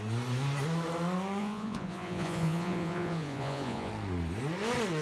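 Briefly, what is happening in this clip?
Rally car engines revving hard and dropping back again and again as the cars brake, change gear and accelerate past at close range, one car after another.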